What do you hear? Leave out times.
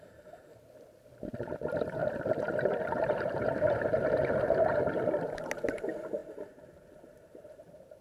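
Scuba regulator exhaust of the diver carrying the camera.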